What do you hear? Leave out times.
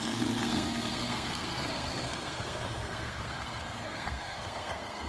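Model railway diesel locomotive and its coaches running along the track.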